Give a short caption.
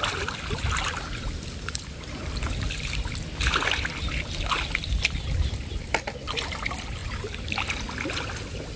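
Water sloshing and trickling around a person wading chest-deep and groping in a hole in a canal bank, over a steady low rumble.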